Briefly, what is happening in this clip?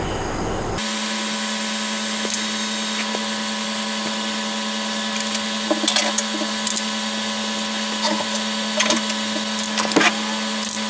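Nail clipper snipping at a plastic connector housing between metal pins: sharp clicks in small clusters.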